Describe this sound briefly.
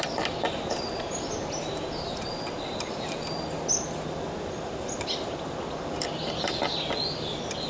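Blue tit pecking at the wood of a nest box: bouts of rapid, sharp taps, four runs of them, with high bird chirps and twitters over them.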